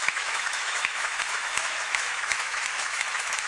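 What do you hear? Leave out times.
Audience applauding, many hands clapping at once at a steady level.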